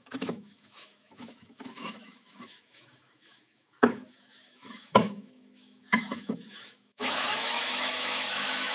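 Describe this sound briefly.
Drill press with a hole saw cutting discs out of plywood.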